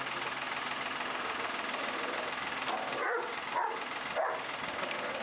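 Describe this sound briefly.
Backhoe engine running steadily, while a German Shepherd barks at the bucket in short bursts, several times over.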